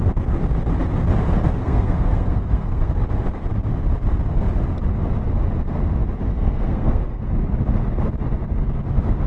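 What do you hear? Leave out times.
Motorcycle being ridden, its engine running steadily under continuous wind and road rush.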